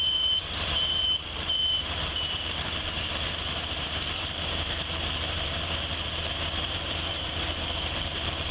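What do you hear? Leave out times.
Wood-Mizer LT40 portable band sawmill running, its band blade sawing through a poplar log with a steady high whine.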